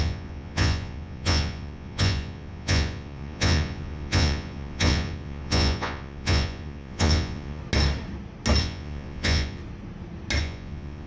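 Steel round stock being hammered cold over the jaws of a bench vise to bend it to a right angle. Steady hammer blows come about three every two seconds, each with a short metallic ring, and stop shortly before the end.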